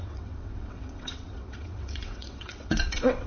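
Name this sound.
tableware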